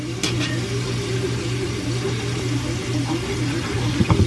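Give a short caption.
Bread machine motor running on the dough cycle, kneading the dough: a steady hum with a whine that wavers up and down over and over.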